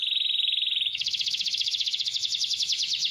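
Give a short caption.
Domestic canary singing long phrases of rapid trills that slow into separated notes.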